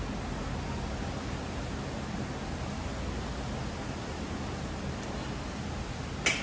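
Steady room noise of a restaurant dining room, an even hiss over a low hum. One sharp click about three-quarters of the way through.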